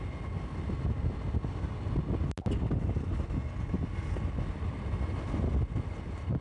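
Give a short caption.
Scooter on the move: steady low rumble of its engine mixed with wind buffeting the microphone.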